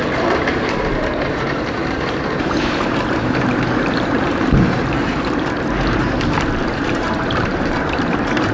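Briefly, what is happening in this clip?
Dry ice fizzing and bubbling steadily as its fog spills over the serving box.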